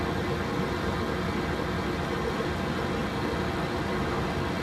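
Steady flight-deck noise inside an Airbus A320 cockpit: a constant rush of air with a low hum and a few faint steady tones, unchanging throughout.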